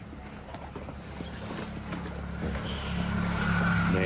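Second-hand sneakers being handled and sorted, with a few faint knocks, over a low steady hum that grows slowly louder.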